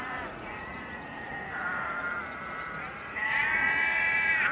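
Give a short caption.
Several sheep bleating, one call after another and often overlapping, at different pitches.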